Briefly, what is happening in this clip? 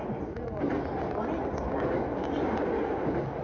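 JR Joetsu Line local train heard from inside the carriage.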